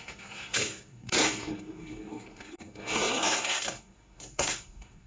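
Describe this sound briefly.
Fingerboard freshly fitted with thick wheels being ridden on small ramps and a stair obstacle: sharp clacks of the board hitting and landing.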